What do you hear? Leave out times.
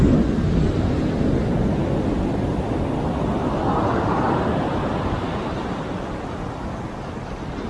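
Ocean surf breaking and washing up a sandy beach, with wind buffeting the microphone.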